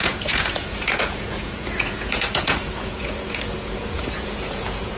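Two cats crunching dry kibble from their bowls: irregular crunches and bites, coming thickest in the first few seconds and thinning out after.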